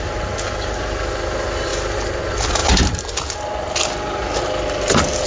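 Kia Sportage's tailgate shut with one loud thud about two and a half seconds in, then a sharper, smaller click near the end as a rear side door's latch is opened.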